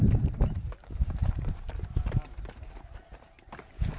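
Footsteps of a group climbing steps: irregular knocks and scuffs of shoes. Heavy low rumbling from wind or handling on the microphone in the first second.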